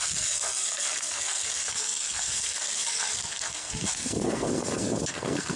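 Bacon sizzling on a flat steel griddle, a steady high hiss with light clicks of tongs. About four seconds in, louder sizzling and scraping as sliced onions and mushrooms are turned with tongs and a spatula on the steel.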